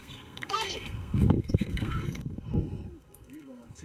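Playground swing squeaking in short, pitch-bending squeals as it swings back and forth, with a rushing noise from the swinging motion.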